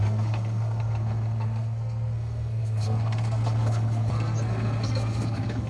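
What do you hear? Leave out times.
Heavy diesel engine of earthmoving machinery running steadily, a deep constant drone with a few brief dips in level.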